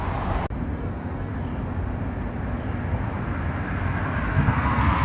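Steady road-traffic noise: a continuous low rumble and hiss of passing cars, swelling louder near the end as a vehicle goes by.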